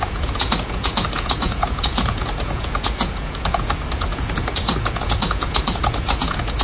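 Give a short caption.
Logitech DiNovo Edge keyboard being touch-typed at about 65 words a minute: a fast, uneven stream of key clicks, with some strokes noticeably louder than the rest.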